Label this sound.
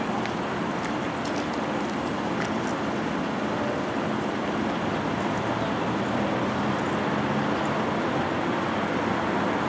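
train horn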